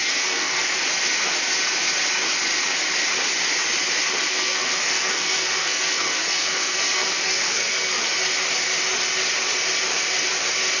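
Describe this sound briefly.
Heidelberg MOZP sheetfed offset printing press running steadily at speed, a continuous even mechanical noise.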